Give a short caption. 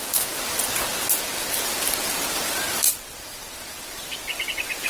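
Sharp, scattered snaps and clicks of small sticks being cut and broken by hand.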